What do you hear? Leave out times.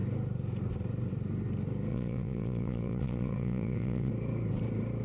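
Bajaj Dominar 250's single-cylinder engine running under way.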